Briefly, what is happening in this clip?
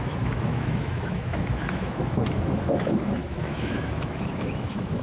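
Low, steady outdoor background rumble on a phone microphone.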